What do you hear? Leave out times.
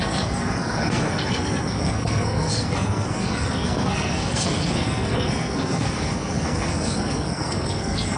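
Scattered short bird chirps over a steady, high-pitched insect drone in the treetops.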